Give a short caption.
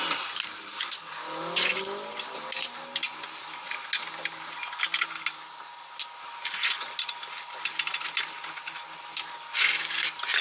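Scattered metallic clicks and clinks as screws are backed out of a rain lamp's metal canopy with a screwdriver and the small metal parts are handled.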